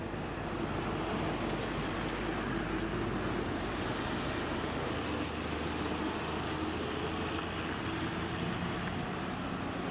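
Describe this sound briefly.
Diesel coach buses driving past in road traffic.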